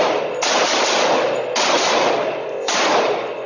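Four shots from a Smith & Wesson CS45 compact .45 ACP pistol, about a second apart, each followed by heavy echo off concrete range walls. The pistol is cycling hollow-point rounds from its factory magazine without a jam.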